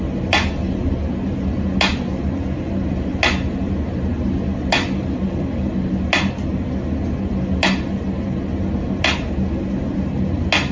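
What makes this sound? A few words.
metronome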